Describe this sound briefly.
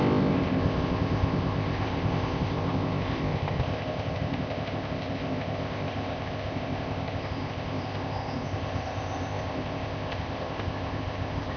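Cabin sound aboard a 2011 NABI 40-SFW transit bus.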